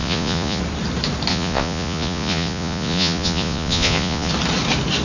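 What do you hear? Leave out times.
Sheet of origami paper crinkling and crackling under the fingers as it is folded and creased: faint scattered crisp ticks.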